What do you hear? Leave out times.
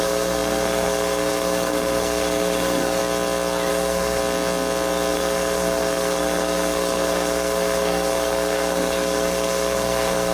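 Steady electrical mains hum: a stack of unchanging buzzing tones at a constant level, with no other sound standing out above it.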